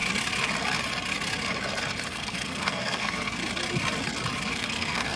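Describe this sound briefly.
Hand-cranked blower whirring steadily as it is turned, forcing air into the charcoal fire under roasting corn cobs.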